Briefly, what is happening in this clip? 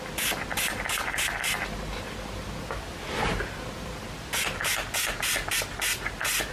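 Small plastic fine-mist pump spray bottle of water being pumped over and over, each press a short hiss. The presses come in quick runs of four to seven, about twenty in all. The water is being misted onto dried foundation on the skin to test whether it is waterproof.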